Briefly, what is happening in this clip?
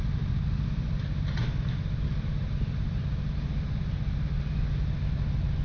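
Heavy diesel engines of a six-wheel dump truck and a Komatsu excavator running steadily, a low continuous rumble.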